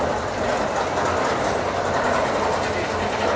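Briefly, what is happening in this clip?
Mine-train roller coaster running on its steel track: a steady, even rumble of wheels on rail with a faint rapid clatter.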